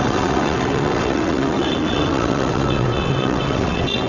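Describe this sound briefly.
Convoy of tractors driving past, engines running steadily.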